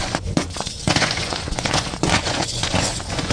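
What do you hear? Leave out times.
Dyed gym chalk blocks crushed by hand: a dense, continuous run of crunching and crumbling as the blocks break into crumbs and powder.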